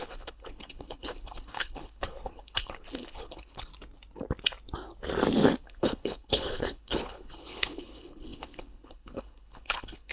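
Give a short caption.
Close-miked eating: a person biting into and chewing a thick slice of crisp fried bread, a long run of crunches and small mouth clicks.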